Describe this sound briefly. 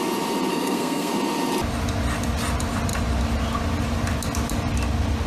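A marking tool scratching along a steel plate while tracing around the edge of a paper template, with a steady shop background.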